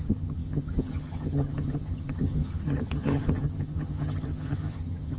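Sea water lapping at a pier, with irregular small knocks and splashes, over a steady low engine hum from a boat.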